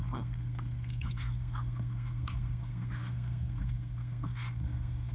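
Small dog chewing and mouthing, making irregular wet clicks and smacks against a blanket, over a steady low hum.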